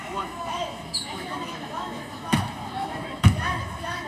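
A basketball bouncing twice on a hardwood court, about a second apart in the second half, over faint background voices, with a brief high squeak about a second in.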